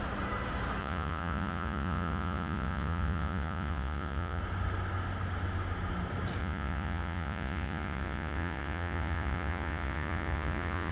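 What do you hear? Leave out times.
Stadler Variobahn tram running along the rails as it approaches.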